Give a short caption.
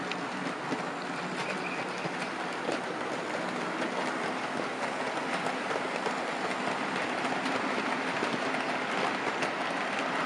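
HO scale model freight train rolling along the layout track.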